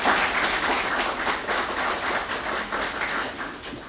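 An audience applauding, the clapping fading out near the end.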